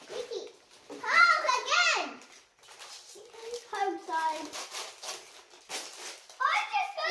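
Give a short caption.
Children's high-pitched voices exclaiming in short bursts, over the crinkling and crackling of foil blind-bag packets being torn open and handled.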